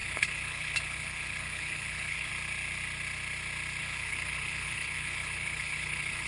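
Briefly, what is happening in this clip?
An engine runs steadily under a constant hiss of water jetting from a fire hose.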